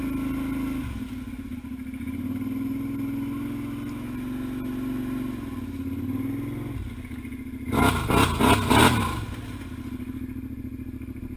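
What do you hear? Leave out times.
Suzuki ATV engine running as the quad wades through deep water on a flooded trail.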